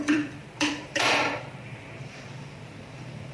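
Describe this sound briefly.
Handling noise at an industrial sewing machine's table: scattered sharp clicks and knocks of scissors and fittings, with cloth rustling between them.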